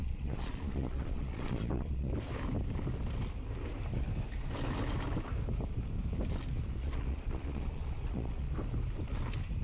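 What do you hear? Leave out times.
Wind buffeting an action camera's microphone as a downhill mountain bike descends a dirt trail at speed, with the tyres and bike clattering over rough ground.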